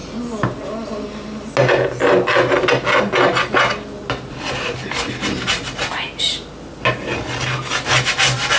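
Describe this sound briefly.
Squeeze bottle of pancake batter rasping and sputtering as it is squeezed to pipe batter, in two spells of rapid crackling.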